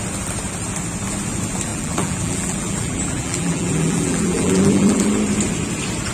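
A motor vehicle engine running with a steady low hum, swelling louder about three and a half seconds in and easing off again about two seconds later.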